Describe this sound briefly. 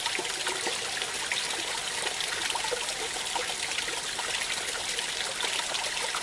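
A small forest creek trickling over a low cascade. The splashing hiss is steady, with scattered small plops and gurgles through it.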